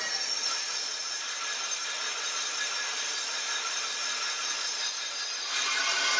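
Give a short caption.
Lathe tool cutting the inside of a spinning cast-iron truck brake drum.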